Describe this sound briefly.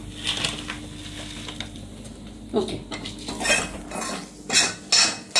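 A steel spoon clinking and knocking against a stainless steel pot of dry-roasting masala.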